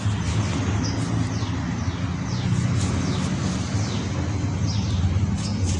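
Birds chirping: many short calls that fall in pitch, several a second, over a low steady rumble.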